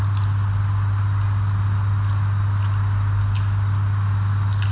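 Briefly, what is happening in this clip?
A steady low hum, with scattered soft clicks and wet smacks of eating by hand: fingers mixing rice and fish curry on a plate, and chewing.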